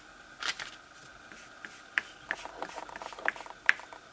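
Small paintbrush dabbing red paint onto a vinyl stencil on a wooden round and picking up paint from a paper palette: scattered, irregular soft taps and scratchy clicks, with a faint steady high hum underneath.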